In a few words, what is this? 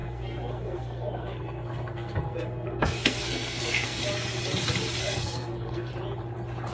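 water tap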